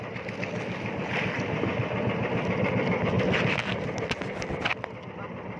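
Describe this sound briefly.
Small engine of a motorized outrigger boat running steadily underway.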